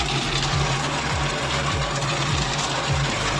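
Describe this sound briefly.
Kadıoğlu CKS 80D walnut hulling machine running near its top speed, its perforated steel drum churning and rattling green-husked walnuts under a water spray as it begins stripping the hulls. A steady hum runs under the rattle.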